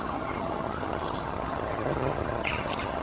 Sitting on the bench by the bridge on London Road, Dorchester, at about 6.25 am.